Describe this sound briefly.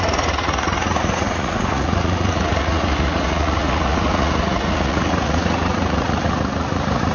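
Two coupled British Rail 'Thumper' diesel-electric multiple units accelerating away, their English Electric diesel engines giving a steady deep thumping throb. Over it a high whine climbs slowly in pitch as the train gathers speed.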